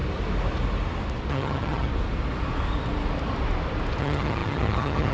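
A steady low rumble and hiss of outdoor background noise, traffic-like, with no distinct events.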